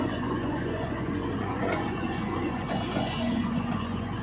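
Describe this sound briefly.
JCB excavator's diesel engine running steadily with a constant low hum while it swings a loaded bucket over a dump truck.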